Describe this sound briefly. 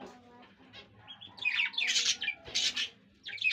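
Budgerigars chattering.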